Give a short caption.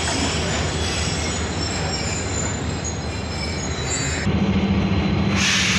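Mehran Express passenger train rolling past along a station platform: a steady rumble of wheels on rail with frequent irregular clicks over rail joints and a thin, steady high-pitched wheel squeal.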